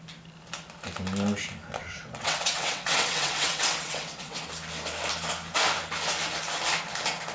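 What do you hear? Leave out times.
Kitchen handling noises: dishes and utensils clattering, with many sharp knocks and clicks, and a man's low muttering now and then.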